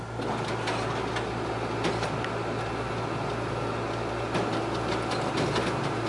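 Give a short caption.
Toshiba e-Studio colour copier running a two-copy job.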